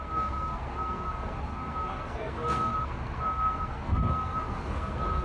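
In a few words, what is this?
warning signal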